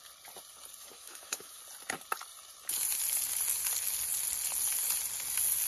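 A dog crunching dry kibble from a metal pan: scattered small crunches and clicks. About three seconds in, a steady sizzling takes over. It comes from a foil packet of hamburger and vegetables cooking over a Flame King propane fire pit, with grease running down into the vegetables.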